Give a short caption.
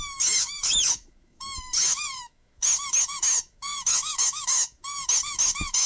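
Green rubber squeak toys squeezed rapidly in both hands, giving loud, high, wavering squeals.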